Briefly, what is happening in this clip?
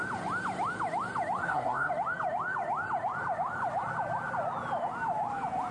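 Military ambulance siren yelping.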